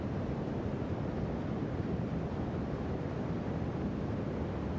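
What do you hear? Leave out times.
Small waterfall pouring over rocks into a pool: a steady, unbroken rush of water.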